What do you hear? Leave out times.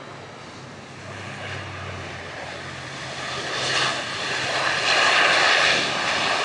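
ATR 72-600 turboprop's engines and propellers on the landing rollout.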